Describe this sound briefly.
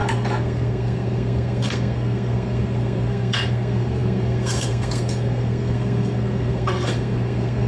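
MIG welder laying short tack welds: a hissing burst of arc ending just as it begins.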